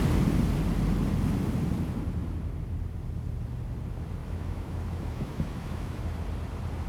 富岡里, Taitung City - in the beach
Sound of the waves, The distant sound of the yacht, Fighter flight through
Zoom H2n MS +XY
6 September 2014, 09:07